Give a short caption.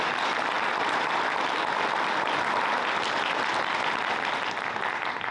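Audience applauding.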